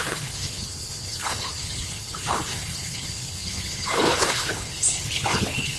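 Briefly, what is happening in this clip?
Steady high-pitched insect drone with scattered bird chirps, broken by a few sharp clicks and short splashes as a lure is cast and worked across the water.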